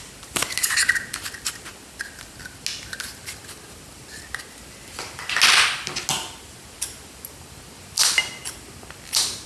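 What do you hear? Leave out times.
Scissors snipping through lip balm and lipstick sticks, a dozen or so separate crisp snips and clicks with pauses between.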